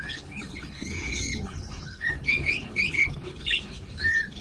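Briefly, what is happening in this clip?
Aviary budgerigars chirping and chattering in a steady stream of short, rising and falling calls.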